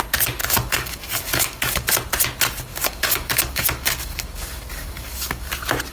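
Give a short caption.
A tarot deck being shuffled by hand.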